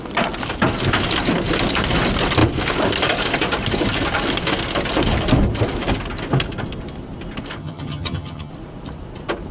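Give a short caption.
Tornado-driven heavy rain and wind lashing a car, heard from inside the cabin, with many sharp taps of rain and debris striking the body and windshield.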